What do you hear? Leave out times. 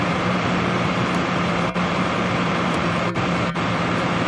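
Flatbed tow truck's engine running steadily at idle, a constant low hum.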